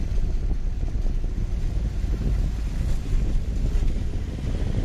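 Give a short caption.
Steady low rumble of a vehicle driving along a road, with wind buffeting the microphone.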